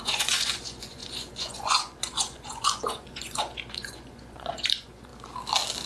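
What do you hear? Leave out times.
Close-miked biting and chewing of crispy fried food, with many sharp crunches of fried batter.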